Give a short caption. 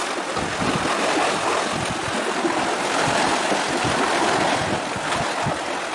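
Steady wash of sea waves with wind noise, swelling and easing in level, and occasional low gusts buffeting the microphone.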